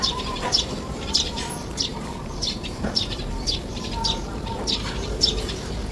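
A small bird chirping over and over, short high chirps at about two to three a second.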